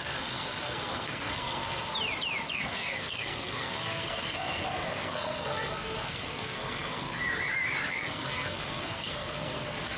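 Open-field ambience: a steady, high-pitched insect drone, with bird calls over it, a quick run of about five falling whistled notes about two and a half seconds in and a brief chirpy burst about seven and a half seconds in.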